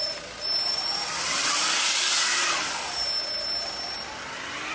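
Heavy cargo truck engines running on a muddy road, their note rising and falling gently. A loud rushing noise swells to a peak about two seconds in and fades.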